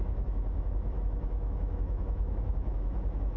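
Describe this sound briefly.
Inside the cab of a semi-truck cruising at highway speed: the diesel engine and road noise make a steady low drone.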